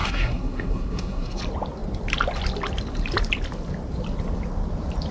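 Water trickling and dripping: a run of small, irregular plinks and gurgles over a steady low background.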